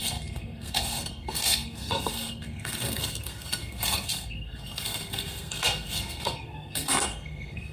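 Knife cutting crisp deep-fried spring rolls on a stainless steel plate: irregular crunches and clinks as the blade meets the metal, the loudest a little past the middle.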